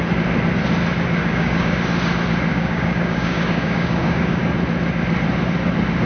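A pilot boat's engines drone steadily with a constant low hum as the boat holds alongside a ship's hull. Water rushes and churns under it.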